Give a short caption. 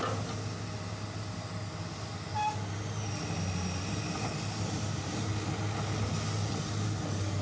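Crawler excavator travelling on its steel tracks: the diesel engine runs steadily under squealing and clanking from the track links.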